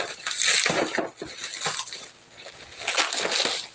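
Plastic bubble wrap on a parcel crinkling and crackling as it is pulled at and torn open by hand, the handling coming and going irregularly.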